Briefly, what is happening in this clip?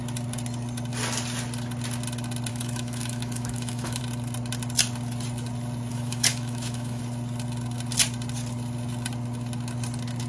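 A steady low hum with a few light clicks and taps scattered through it.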